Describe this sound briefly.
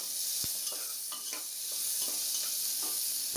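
Sliced onions and green chilies sizzling in hot ghee and oil in an aluminium pressure cooker while being stirred and sautéed with a spatula, a steady frying hiss.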